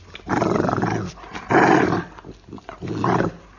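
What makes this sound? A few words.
dog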